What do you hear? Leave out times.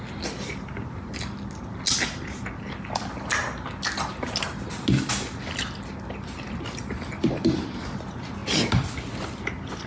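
Close-up eating sounds of a person eating bulalo, a Filipino beef shank soup: irregular chewing and wet mouth sounds with sharp clicks and smacks scattered throughout.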